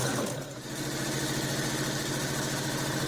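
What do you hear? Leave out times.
Toyota domestic electric sewing machine stitching ripstop nylon fabric: a few faint handling sounds.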